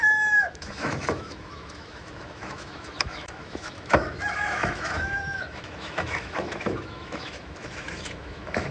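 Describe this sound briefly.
Domestic chickens.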